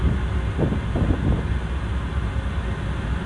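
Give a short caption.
Steady low rumble of a car ferry under way, heard from the open deck: the ship's engines and the churning propeller wash as she pulls away from the berth.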